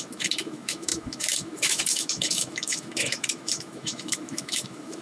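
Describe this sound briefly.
Trading cards and their plastic wrapping or sleeves being handled.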